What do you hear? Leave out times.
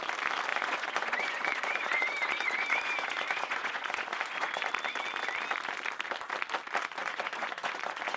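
Audience applauding steadily with a few cheers.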